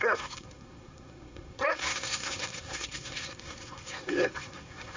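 A dog giving three short barks, roughly two seconds apart, the second one the loudest.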